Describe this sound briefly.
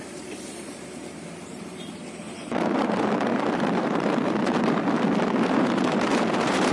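Steady road and engine noise from a moving vehicle.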